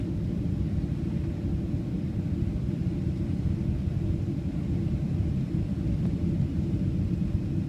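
Steady low rumble of a Boeing 767-300's engines and rushing air, heard inside the cabin over the wing on final approach with the flaps extended.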